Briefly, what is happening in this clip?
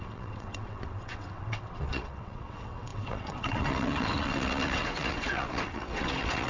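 Short high-pitched beeps from a handheld package scanner, five in all.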